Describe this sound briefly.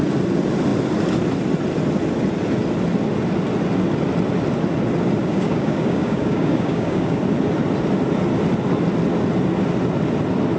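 Steady engine and airflow rumble inside the passenger cabin of an Airbus A330 during its takeoff climb.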